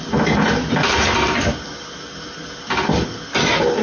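A metal fork and spatula scraping and clattering against an oven's wire rack while pieces of roasting fish are turned. The noise comes in two bouts of about a second and a half each, with a quieter gap between them.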